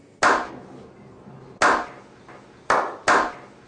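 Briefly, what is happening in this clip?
A slow clap by several people.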